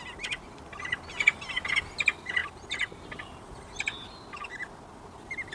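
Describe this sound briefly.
Peregrine falcon chick giving high, short begging chirps in rapid bursts while being fed.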